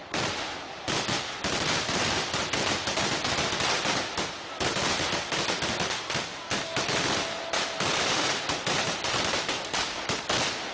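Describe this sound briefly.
Vedikkettu, Kerala temple-festival fireworks: a loud, dense barrage of firecracker explosions going off in such rapid succession that the bangs run together into one continuous crackle.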